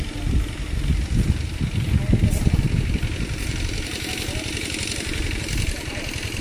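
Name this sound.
voices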